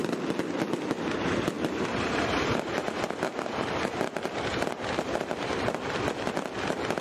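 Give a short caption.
Aerial fireworks bursting in a dense, unbroken barrage: bangs and crackles packed so close that they run together with no pause.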